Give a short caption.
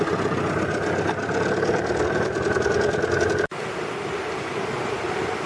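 A small boat's motor running steadily over the rush of river rapids.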